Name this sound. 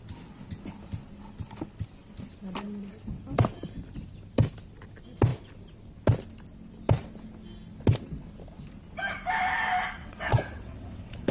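meat chopping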